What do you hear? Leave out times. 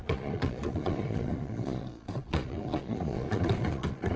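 Skateboard wheels rolling on a plywood half-pipe ramp, with sharp clacks and knocks of the boards hitting the ramp. It comes in runs.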